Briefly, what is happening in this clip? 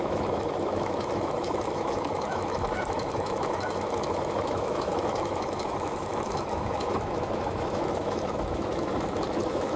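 Homemade engine rig running with its flywheel spinning fast: a loud, steady, rapid mechanical clatter that holds even throughout.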